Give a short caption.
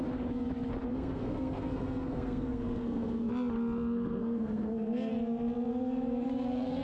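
Kawasaki ZX-25R's four-cylinder engine with an aftermarket R9 exhaust, heard from the saddle with wind rushing past.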